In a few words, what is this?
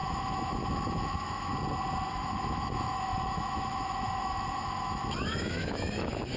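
quadcopter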